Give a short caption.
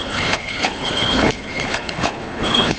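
Tea bag packing machine running, a fast, steady clatter of clicks and knocks from its moving mechanism.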